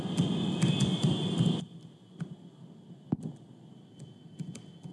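Sparse computer keyboard keystrokes and mouse clicks, typing in a Wi-Fi password, with one sharper click about three seconds in. A low background hum runs under the first two seconds and then cuts off.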